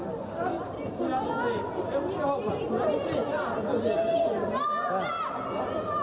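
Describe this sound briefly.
Many voices of children and adults shouting and chattering over one another.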